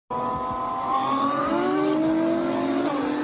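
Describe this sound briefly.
Ferrari sports car engine accelerating hard through the gears.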